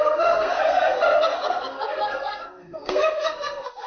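A young girl laughing in a run of giggling bursts, broken by a short pause near the end.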